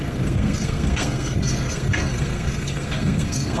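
Steady low hum, like a motor or engine running, with a couple of brief sharper sounds about one and two seconds in.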